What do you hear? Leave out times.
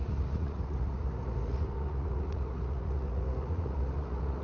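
Steady low wind rumble on the microphone while a spinning reel is cranked to bring in a hooked crappie.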